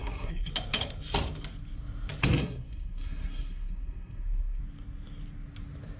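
Scratching and clicking of a vernier caliper's jaw scribing a line on steel bar stock, then a steel tape measure being pulled out and laid along the bar, with a few lighter ticks and a faint steady hum.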